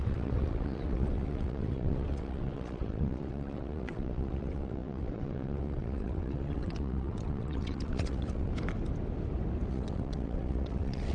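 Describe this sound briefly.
Wind buffeting the microphone, a steady low rumble, with scattered sharp clicks and ticks.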